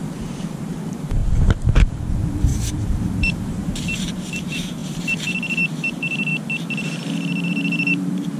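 Garrett Pro-Pointer pinpointer beeping as it is probed through sand over a buried target: short beeps at first, then a near-continuous high tone for a few seconds, breaking back into beeps near the end, which shows the probe closing in on the target. A few low thumps of handling about a second in.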